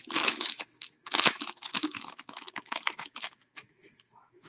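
A foil trading-card pack wrapper crinkling and tearing as it is ripped open by hand, in two bursts of dense crackle, the second and longer one ending about three and a half seconds in; after that only a few faint ticks.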